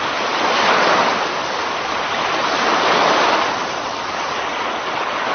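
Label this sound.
ocean waves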